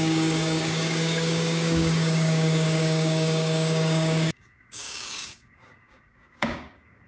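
Random orbit sander running steadily, a plywood tray held against its pad to sand the edges; it has a steady hum and cuts off abruptly about four and a half seconds in. A brief scuff and a single click follow near the end.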